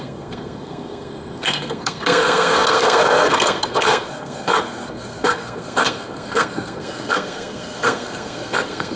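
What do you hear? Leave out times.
Epson Artisan 700 inkjet printer printing a page.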